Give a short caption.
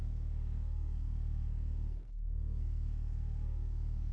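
A pair of Skar Audio SDR subwoofers playing a steady, very loud 38 Hz test tone (a bass "burp") at around 1,000 watts into 1.2 ohms, reaching about 135 dB on the meter.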